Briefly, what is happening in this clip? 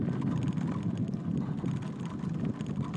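Wind buffeting the microphone during a chairlift ride, over a low rumble.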